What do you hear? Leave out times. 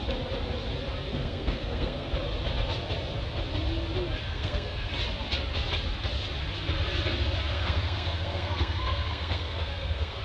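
Steady low rumble and hiss of outdoor background noise.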